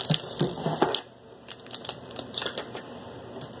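A small clear plastic bag crinkling as it is handled, in quick irregular crackles through the first second and again in the second half.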